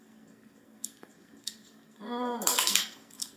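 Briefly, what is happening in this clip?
Close-up eating of crab legs: a few faint clicks of shell being handled.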